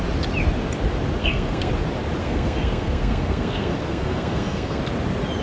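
Wind rumbling on the microphone, with a bird calling repeatedly in short, falling chirps.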